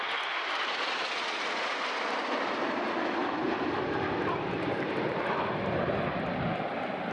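Formation of nine BAE Systems Hawk T1 jet trainers passing low with their Adour turbofan engines running, a loud continuous jet rush. The sound deepens as the formation goes by.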